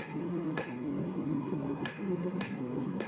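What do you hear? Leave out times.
Hand hammer striking a red-hot steel knife blade on a steel anvil in quick runs of three to five ringing blows with short pauses between them. A steady low hum runs underneath.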